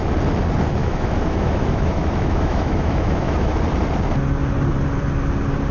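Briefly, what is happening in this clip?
Motorcycles held flat out at top speed, heard from on board with heavy wind blast.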